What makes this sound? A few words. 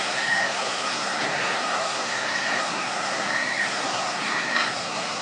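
reversing alarm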